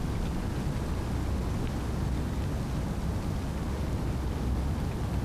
penkun: cemetery - the city, the country & me: tree with ivy growing up the trunk
ivy leaves fluttering in the wind
the city, the country & me: january 3, 2014
Penkun, Germany, 3 January 2014